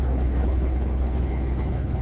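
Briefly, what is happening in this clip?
Party fishing boat's engines running steadily underway, with a deep low rumble, wind on the microphone and water rushing past the hull.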